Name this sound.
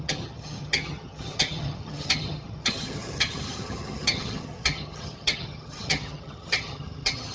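knocking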